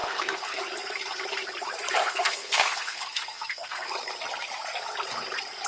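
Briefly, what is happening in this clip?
Running water trickling and splashing, with irregular louder splashes throughout.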